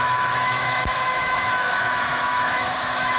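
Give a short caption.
Homemade electric drive on a Hill PCP high-pressure hand pump running: twin 12-volt motors whine steadily through a chain-and-sprocket reduction while the crank arm strokes the pump.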